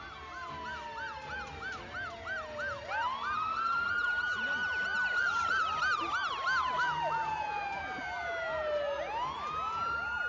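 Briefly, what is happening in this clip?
Several emergency vehicle sirens sounding together.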